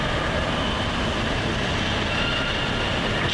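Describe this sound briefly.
Indoor ice hockey rink ambience.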